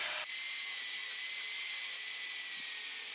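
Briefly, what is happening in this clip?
Corded angle grinder with a cutting disc slicing through a thin aluminium street sign.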